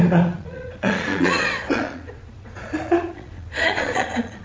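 A person chuckling and laughing softly in short bursts.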